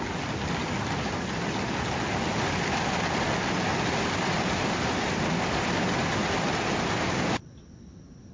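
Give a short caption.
Excerpt of a sound-art piece built from field recordings: a dense rushing noise that swells gradually.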